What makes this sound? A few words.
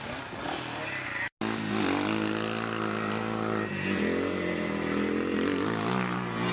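vehicle engine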